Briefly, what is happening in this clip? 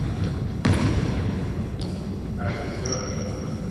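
A basketball bouncing on a hardwood gym floor and striking the hoop during shooting practice.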